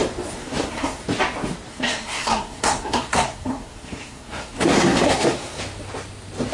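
Scattered knocks, clicks and shuffling from a person moving about in a small room, including the click of a light switch being turned off, with a louder burst of noise about four and a half seconds in.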